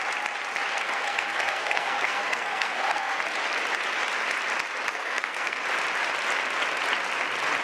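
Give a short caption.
Audience applauding steadily, a dense, even clatter of many hands clapping.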